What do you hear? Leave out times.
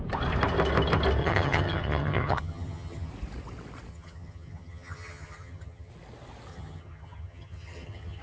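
Anchor chain being hauled in over the bow.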